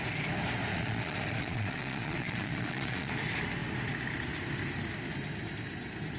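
Hattat 398 tractor's turbocharged, intercooled diesel engine running under load as it pulls a New Holland BB960 large square baler, with the baler's machinery working along with it. The sound fades gradually as the rig moves away.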